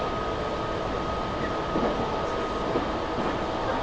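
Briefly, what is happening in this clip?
Tobu 6050 series electric train running at speed, heard from inside the passenger car: a steady rolling noise with a thin, high, steady whine over it.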